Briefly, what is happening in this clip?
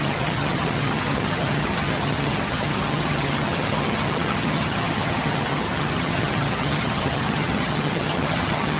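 Highland river flowing, a steady, unbroken rush of running water.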